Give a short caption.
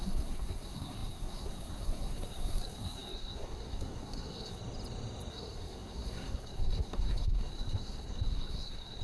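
Many short chirping calls, like birdsong, for the first part.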